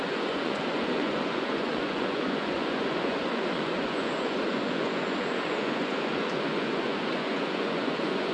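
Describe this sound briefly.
Steady rushing of river water running over shallows.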